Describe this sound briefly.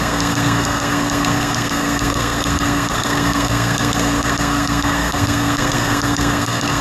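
Underwater ambience picked up by a GoPro in its waterproof housing on the seafloor: a steady hum and hiss with a constant fast crackle of fine clicks.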